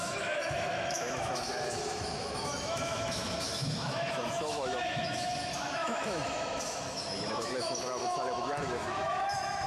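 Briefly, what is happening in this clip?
Basketball bounced repeatedly on the hardwood floor of a gymnasium during play, with voices mixed in.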